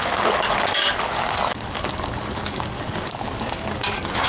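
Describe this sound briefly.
Beaten egg sizzling on a hot flat-top griddle, with a few sharp clicks and scrapes of a metal spatula on the steel.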